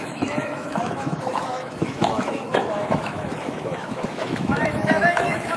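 Hoofbeats of a horse cantering on a sand arena surface, a run of soft, even strokes, with people's voices talking over them near the start and toward the end.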